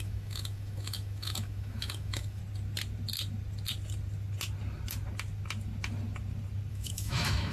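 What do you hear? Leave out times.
Craft knife blade scraping and shaving a small plastic miniature part to clean it up.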